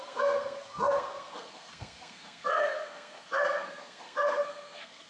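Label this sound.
dog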